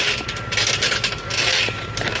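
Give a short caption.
Trampoline springs and frame creaking and clinking irregularly as two people wrestle on the mat, with a few heavier thuds of bodies landing on it, over a faint steady high tone.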